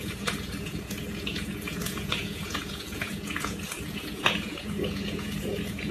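Steady background hiss with a low hum, dotted with scattered light clicks.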